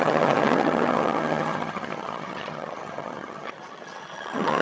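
Loud rushing, clattering noise of a helicopter crashing into snow, with rotor and engine noise mixed with wind on the microphone. It starts abruptly, eases off for a couple of seconds and swells again near the end.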